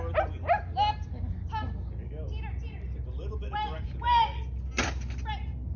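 A dog barking in quick, high yips during an agility run: several in a row in the first second, then more scattered calls, with a longer one around four seconds in.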